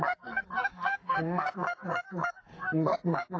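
Goose calls blown in a fast, unbroken run of honks, about four to five a second, each note bending up and then down, calling to a flock of snow geese circling overhead.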